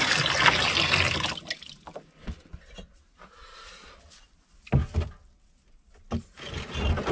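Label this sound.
pouring water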